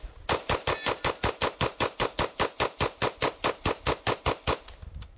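FN PS90 carbine firing 5.7×28mm rounds: one shot, then a long, fast string of evenly spaced shots, about seven a second, that stops about four and a half seconds in.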